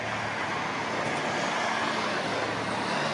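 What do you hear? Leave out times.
Road traffic running steadily, swelling and easing as vehicles pass.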